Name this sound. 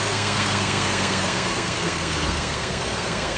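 truck engine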